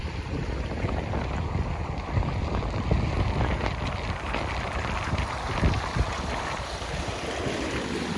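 Wind buffeting the microphone in uneven gusts over the continuous rush of floodwater.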